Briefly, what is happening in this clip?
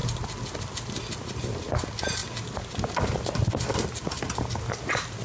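A hamster gnawing and chewing a piece of raw carrot: faint, irregular crunching clicks.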